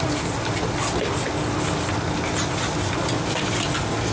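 Japanese Chin puppies scuffling with their toys on carpet: irregular light clicks and taps over a faint steady hum.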